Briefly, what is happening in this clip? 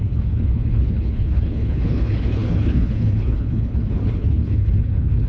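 Double-stack container train's loaded well cars rolling past: a steady low rumble of steel wheels on the rails.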